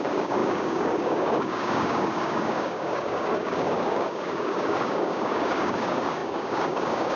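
Storm surf breaking on a sandy beach, a steady loud rush of waves, with wind buffeting the microphone.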